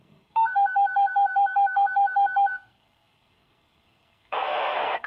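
Touch-tone telephone dialing: a rapid, even run of about fourteen keypad beeps over two seconds. About two seconds later comes a half-second burst of hiss.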